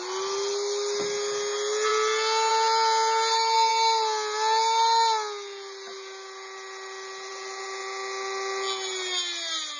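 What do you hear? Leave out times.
Dremel rotary tool with a cutting wheel whining as it cuts through the folding-grip mount on an airsoft MP7's body, louder and harsher while the wheel bites.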